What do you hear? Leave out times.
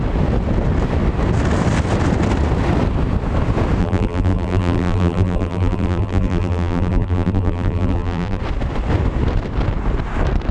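Heavy wind buffeting on the microphone of a camera mounted on the outside of a car driving at motorway speed, a steady loud rush with no let-up.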